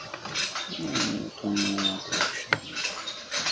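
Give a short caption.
Irregular light clicks and rustles of hands handling a mini amplifier's circuit board and wires.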